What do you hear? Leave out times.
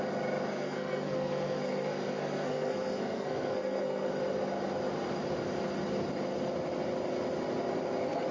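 Bäuerle spindle moulder switched on and running idle with a cutter on its spindle: the motor and spindle spin up to a steady whine.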